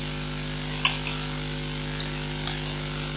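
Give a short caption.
Steady electrical hum of a webcam's audio feed, several constant tones over a steady hiss.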